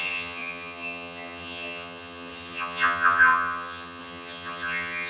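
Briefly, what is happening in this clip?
Wild birds calling.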